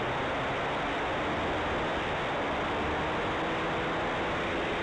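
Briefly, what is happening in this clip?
Engine of a radio-controlled aerobatic model plane, heard from a camera on the plane itself under heavy wind rush.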